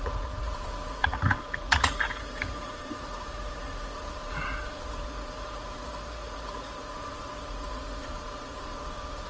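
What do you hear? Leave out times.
Computer keyboard typing.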